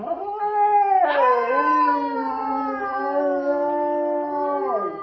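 A Siberian husky and a woman howling together. One long howl begins just after the start, a second howling voice joins about a second in, and both hold a fairly level pitch until they stop together near the end.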